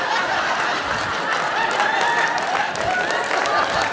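Live audience laughing, with scattered applause.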